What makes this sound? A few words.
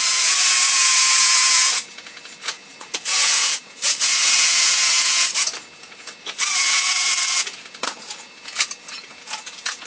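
drill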